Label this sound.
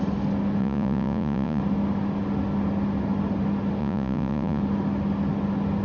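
hum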